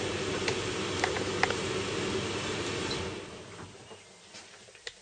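Zanussi Lindo 300 condenser tumble dryer running with a steady hum and rush of air, with a few light clicks. It is being paused and winds down to a stop about three seconds in.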